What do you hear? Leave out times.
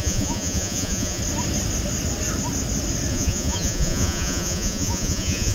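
Dusk cricket chorus: a steady, high-pitched pulsing trill.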